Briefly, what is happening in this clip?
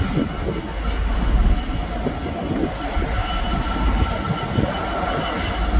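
GB Railfreight Class 66 diesel-electric locomotive, its two-stroke EMD V12 engine, drawing slowly nearer with a heavy low rumble that swells and eases. A thin steady high tone runs over it.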